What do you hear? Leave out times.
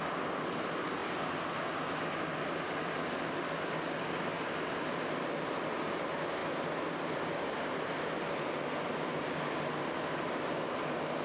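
MR-73 rubber-tyred metro train running steadily through a tunnel, heard from inside the passenger car: a loud, even rolling rush with a faint low hum beneath it.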